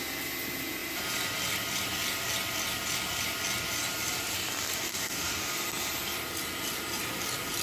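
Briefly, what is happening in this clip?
Drum coffee roaster running mid-roast: the drum and fan run steadily while the beans tumble and rasp inside.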